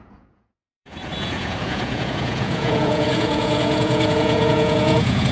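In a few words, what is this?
diesel locomotive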